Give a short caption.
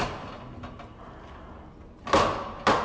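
Hand potato masher pounding boiled potatoes in a pot.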